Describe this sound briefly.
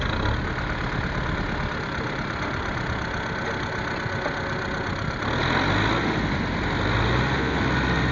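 Kubota M6040SU tractor's four-cylinder diesel engine running hard under load as it drags a rotary tiller through deep mud and water.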